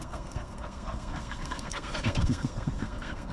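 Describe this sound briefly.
Dog panting while walking along a dirt path.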